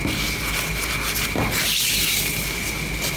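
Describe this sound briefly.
Necktie fabric rustling and rubbing as hands quickly fold, wrap and pull it through into a knot, with scattered light knocks of hands and tie on a wooden tabletop.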